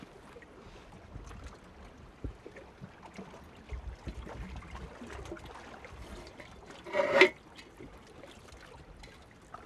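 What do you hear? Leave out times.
Lake water lapping and trickling against shore rocks, with a few sharp metallic knocks from the cast-iron Dutch oven and its lid.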